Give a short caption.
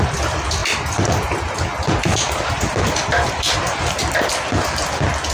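Cats chewing cooked chicken bones and scraps.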